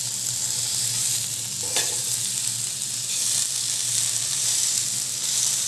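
Chicken legs sizzling as they pan-fry in butter in a nonstick pan over a medium flame, a steady hiss with a low hum beneath. There is a single light click about two seconds in.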